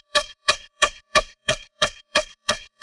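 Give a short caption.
A clock ticking.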